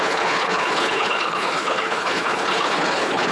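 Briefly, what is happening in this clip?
Steel roller coaster train running along its track: a steady rattling clatter of wheels on the rails.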